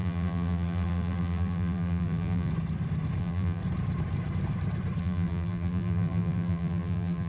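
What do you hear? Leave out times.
Big exposed multi-cylinder engine of a modified pulling tractor idling steadily, just after being started with an external starter trolley.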